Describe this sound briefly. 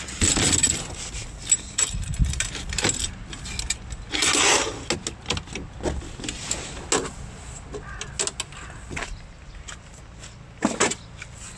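Light metallic clicks, clinks and rattles from an aluminium folding camp table being folded and handled.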